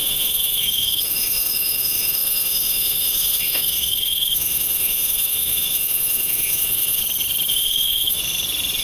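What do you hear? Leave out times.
Night calling of small animals.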